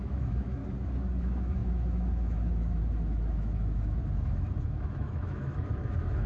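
1952 Land Rover Series 1 80-inch, its 2.0-litre four-cylinder petrol engine running under way, heard from inside the cab together with road noise. The sound grows a little louder about five seconds in.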